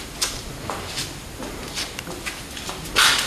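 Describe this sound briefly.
Scattered light clicks and knocks with faint rustling.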